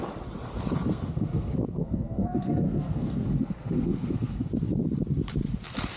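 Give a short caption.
Skis scraping and sliding over snow in a run of turns, swelling and fading with each turn, over a low wind rumble on the camera's microphone.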